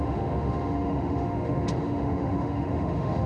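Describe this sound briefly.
A car driving at highway speed: a steady rumble of engine and tyre noise on the asphalt.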